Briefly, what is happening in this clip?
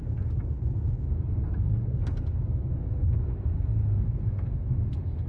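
Steady low road and engine rumble inside a moving car's cabin.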